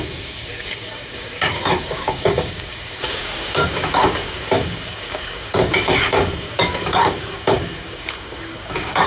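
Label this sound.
stirring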